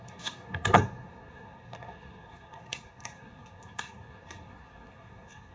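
Kitchen shears snipping through a cooked king crab leg shell and the shell being cracked apart by hand: a series of short sharp crunches and cracks, the loudest about half a second in, then scattered smaller snaps over the next few seconds.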